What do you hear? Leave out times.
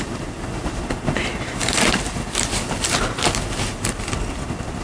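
Close, quiet rustling and crinkling of fur and blanket fabric as a hand plays with a tabby cat.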